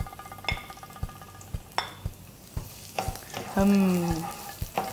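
Sliced shallots and garlic sizzling in hot oil in a nonstick frying pan, while a spatula stirs them with sharp, irregular clicks and taps against the pan.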